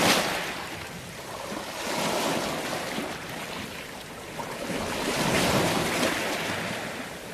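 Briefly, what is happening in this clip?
Small waves washing against the shore.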